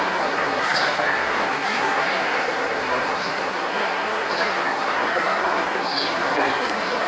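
Outdoor ambience: a steady rush of background noise, with faint short high bird chirps scattered through it. A brief click comes about two-thirds of the way in and a soft low thump near the end.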